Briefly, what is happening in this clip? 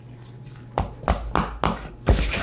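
Hands rolling pretzel dough into a long rope on a bamboo cutting board.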